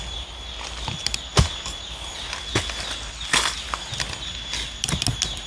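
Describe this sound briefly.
A small hand hoe chopping into soil to dig a planting hole: dull knocks and scrapes at uneven intervals.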